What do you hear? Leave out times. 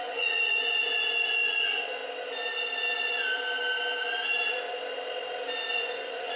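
Hydraulic pump of a 1:8 scale Caterpillar 390D model excavator running with a whine. Its pitch dips and steps several times as the stick and bucket cylinders move.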